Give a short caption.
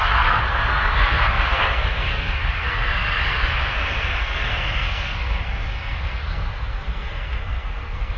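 Embraer E190's twin turbofan engines roaring as the jet lands and slows on the runway.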